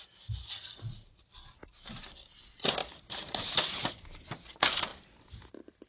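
Paper rustling and crinkling as an old folded instruction pamphlet is handled, loudest about three and five seconds in.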